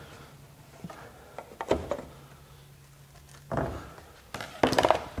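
A flathead screwdriver prying the plastic end tank off an aluminum-core radiator: scattered clicks, scrapes and knocks of steel against plastic and metal as the tank works loose. The sharpest knocks come about one and a half, three and a half and four and a half seconds in.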